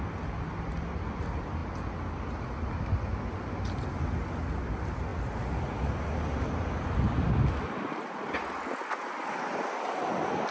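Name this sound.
traffic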